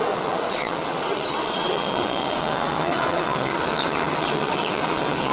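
Steady rushing of a BEML electric multiple unit local train approaching in the distance, with birds chirping over it.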